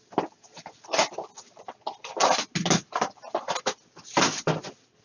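Foil card-pack wrapper crinkling and rustling in irregular sharp crackles as it is handled and opened, stopping shortly before the end.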